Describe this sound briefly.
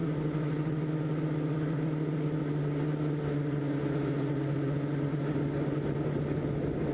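Blade 350 QX quadcopter's motors and propellers buzzing in flight: a steady hum whose pitch drifts with throttle.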